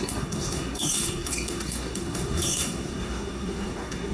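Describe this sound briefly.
Mouse squeaking.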